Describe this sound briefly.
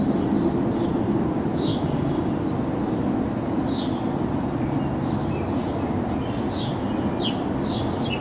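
Small birds chirping in short, repeated calls over a steady low hum of distant city traffic.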